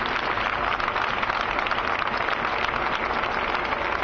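A large outdoor crowd applauding steadily, a dense clatter of many hands clapping.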